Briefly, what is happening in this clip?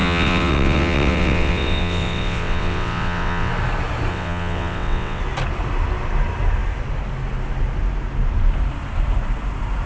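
A car driving: steady road and engine rumble.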